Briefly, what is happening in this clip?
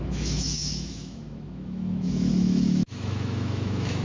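Pneumatic impact wrench running in several long bursts, fastening parts during reassembly of a Kawasaki KLX engine.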